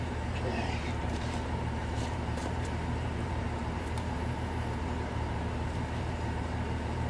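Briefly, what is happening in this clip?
Truck engine running steadily with a low, even hum while it holds the tow rope taut against the cement block.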